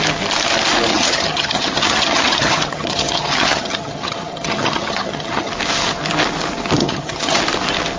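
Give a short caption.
Clear plastic bag crinkling and rustling in irregular bursts as hands work a salted raven inside it.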